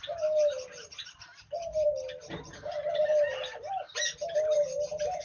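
Birds calling: a low, coo-like tone, slightly falling, repeats every second or so over fast, high-pitched chirping, with one sharp, louder click a little after three and a half seconds in.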